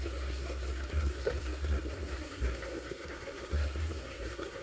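Small shallow stream trickling steadily, with intermittent low rumbles on the microphone.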